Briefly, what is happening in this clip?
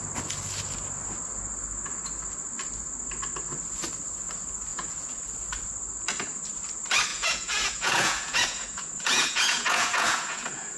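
Short, sharp squeals in clusters, several times over, from the wooden pipe reel and its coil of black poly water line being turned and handled.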